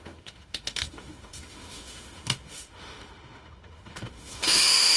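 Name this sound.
cordless drill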